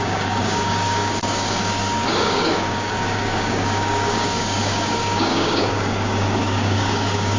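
Vertical form-fill-seal salt packing machine running, with a steady motor hum and a constant high tone under an even hiss. A short burst of sound comes twice, about three seconds apart.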